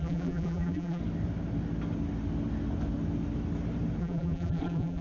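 JCB 3DX backhoe loader's diesel engine running steadily as the loaded bucket swings over to the truck, with a couple of faint knocks.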